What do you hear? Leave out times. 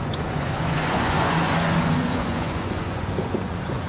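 Street traffic: a car passes by.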